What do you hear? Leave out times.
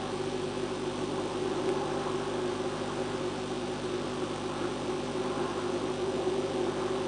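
Steady hum and hiss with several fixed hum tones and no distinct events; the falcon makes no call.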